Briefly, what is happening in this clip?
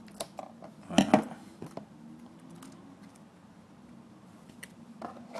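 Scissors snipping adhesive tape: a few short sharp cuts.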